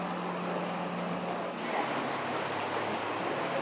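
Floodwater splashing and sloshing as people wade and vehicles drive through it, with a low steady engine hum underneath that drops in pitch about two seconds in.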